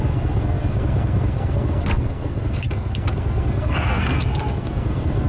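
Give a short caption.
A Ford F-250's 6.2-litre V8 idling steadily.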